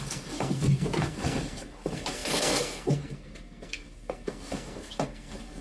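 Cardboard box being handled and moved: a run of knocks and thuds, with a brief scraping rustle about two and a half seconds in.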